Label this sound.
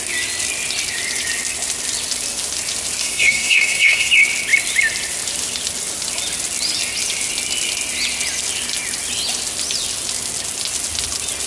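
bird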